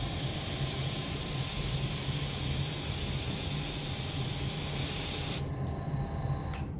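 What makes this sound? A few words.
airbrush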